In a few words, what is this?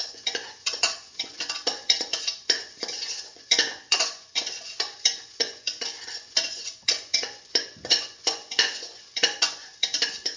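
spatula stirring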